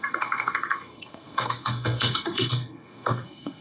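Computer keyboard typing: two quick runs of faint keystrokes, then a single keystroke a little after three seconds in.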